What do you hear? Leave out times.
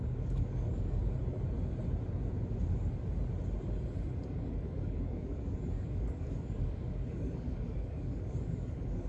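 Freight train of autorack cars rolling past: a steady low rumble heard from inside a car's cabin, with a few faint knocks.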